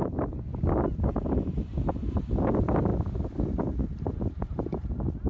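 Wind buffeting the microphone in loud, uneven gusts, a heavy low rumble.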